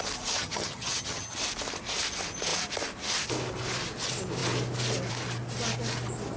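Paintbrush scrubbing paint onto a brick wall in quick, scratchy strokes, several a second. A steady low hum starts about three seconds in.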